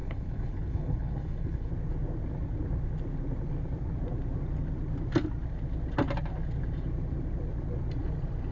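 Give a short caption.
A steady low rumble.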